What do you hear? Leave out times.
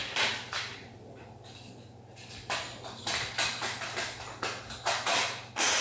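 Hands handling a Big Bird Story Magic plush toy, reaching behind it to get it working: a string of short clicks, knocks and rustles.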